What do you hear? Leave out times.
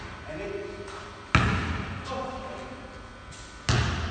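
A basketball bouncing on a concrete floor.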